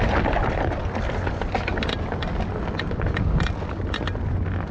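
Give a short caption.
Mountain bike rolling over a dirt trail: tyres crunching on dirt and stones, with frequent sharp clicks and rattles from the bike and a low rumble throughout.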